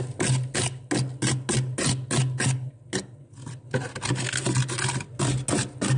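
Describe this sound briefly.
Stainless steel glass scraping through thick, flaky freezer frost in runs of quick, rasping strokes with short pauses between them, over a steady low hum.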